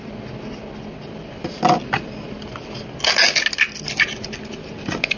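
Hard plastic toy capsule and miniature pieces handled on a tabletop: a couple of sharp clicks about one and a half seconds in, then a louder cluster of clicks and rattles a second and a half later, and a few more clicks near the end.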